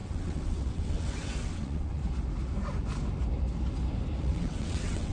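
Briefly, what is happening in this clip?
Steady low rumble inside a car stopped in traffic, with the sound of other vehicles swelling and fading a few times.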